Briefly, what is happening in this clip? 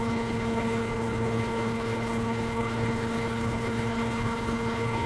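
Electric motor and propeller of a small FPV model plane running at steady cruise throttle, heard through the onboard microphone as a constant drone.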